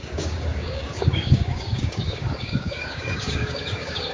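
Sugarcane stalk being peeled and cut with a knife: a series of irregular sharp cracks and knocks. From about halfway in, small birds chirp rapidly in the background.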